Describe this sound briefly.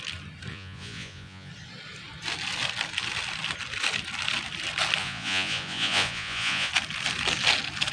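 Thin plastic sheet crinkling and rustling in the hands as spiced grated coconut is pressed around skewered beef, with occasional light clicks of a metal spoon against the bowl.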